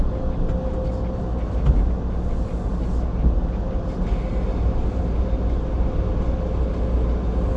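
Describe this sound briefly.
Steady low rumble of a car idling, heard from inside its cabin, with a thin steady hum running underneath and a few faint clicks.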